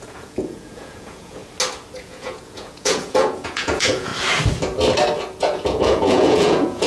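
Hand pop-rivet gun squeezed repeatedly to set a pop rivet through the sheet-metal case of an X-ray film viewer, fixing an earth terminal back on to give a good earth connection. There is a lone click about two seconds in, then from about three seconds a run of sharp clicks and metallic rattling.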